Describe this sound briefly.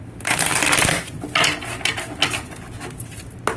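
Tarot cards being shuffled and handled by hand.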